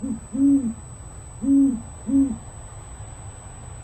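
Great horned owl hooting: a series of four low hoots, short, long, long, short, over about two and a half seconds.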